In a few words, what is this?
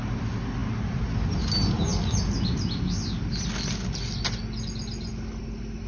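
bird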